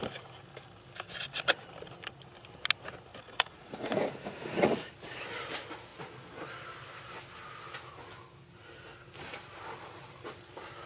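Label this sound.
camera handling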